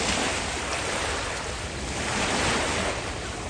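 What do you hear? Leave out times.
Small waves lapping and washing up on a sandy beach.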